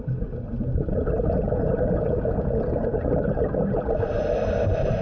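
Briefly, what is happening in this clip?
Scuba regulator breathing heard underwater: a steady gurgling rush of exhaled bubbles.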